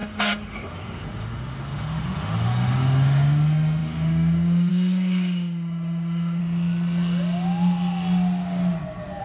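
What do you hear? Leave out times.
Emergency-vehicle sirens from a passing fire engine and other parade vehicles.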